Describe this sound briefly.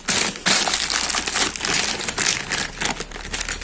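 Plastic packaging crinkling and rustling in irregular stretches as it is handled and pulled open.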